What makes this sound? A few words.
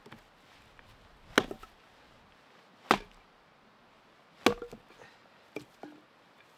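saw and hatchet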